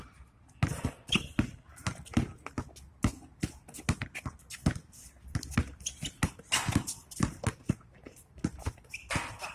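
A basketball being dribbled and bounced on an outdoor hard court during play: a run of sharp, irregularly spaced bounces, several a second at times.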